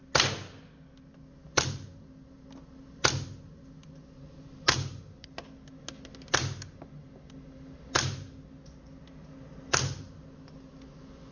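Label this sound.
rifle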